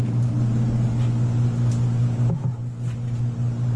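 Steady low mechanical hum of a machine running at full speed, with a soft knock about halfway through.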